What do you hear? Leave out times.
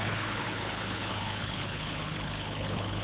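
Farm tractor's diesel engine running steadily under load while hauling a loaded trolley through mud.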